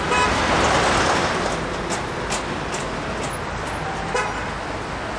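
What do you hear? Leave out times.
City street traffic with a steady run of vehicle noise, and car horns sounding briefly several times.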